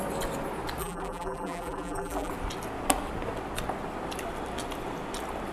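Metal forks clicking and scraping against metal plates as noodles are twirled and eaten, a few scattered clicks over a steady background noise; the sharpest click comes about three seconds in.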